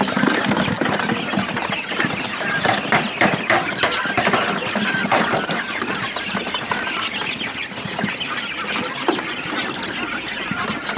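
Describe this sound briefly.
A pen full of month-old quail chirping and calling without a break, with scattered short ticks and brief wing flutters as the birds move about.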